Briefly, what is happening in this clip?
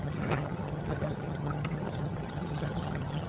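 Calm harbour water lapping against shore rocks, with a few small sharp splashes scattered through it over a steady low hum.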